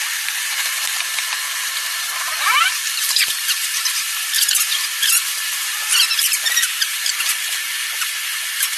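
Cardboard box and packaging being handled and torn open: irregular sharp crackles and rustles, with a short rising squeak about two and a half seconds in, over a steady hiss.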